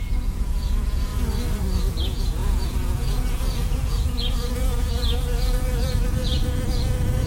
allotment, Beermannstr., Treptow, Berlin - bees at little pond
bees picking up drops of water at the little pond, train passing nearby
(SD702 DPA4060)
Deutschland, European Union, 12 May 2013